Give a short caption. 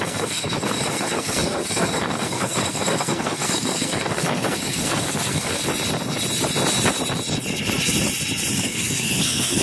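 Inside the cab of S.P.& S. 700, a 4-8-4 steam locomotive under way: a loud, steady rush of steam exhaust, running gear and wind, with a thin steady high whine.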